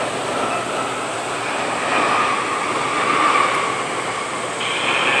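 Jet airliner engines giving a steady rushing roar with a faint high whine over it; the whine grows brighter suddenly near the end.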